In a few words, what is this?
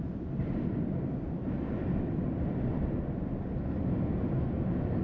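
underground train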